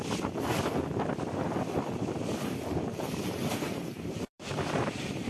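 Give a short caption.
Wind buffeting the microphone over the wash of sea water around a moving boat, a steady rough rushing noise.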